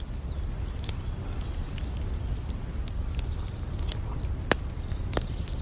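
Wood fire crackling in a small boxy twig stove: scattered sharp pops, the loudest about three-quarters of the way through, over a low steady rumble.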